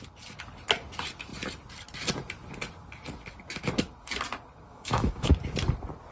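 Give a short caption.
Irregular plastic clicks, taps and rattles as a kitten bats at a tiered plastic ball-track tower toy and sends its ball rolling around the track.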